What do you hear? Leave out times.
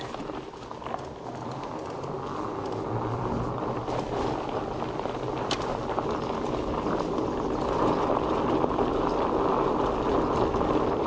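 Mountain bike riding at speed: steady wind rush on the microphone over the rumble of fat-bike tyres rolling on a dirt trail.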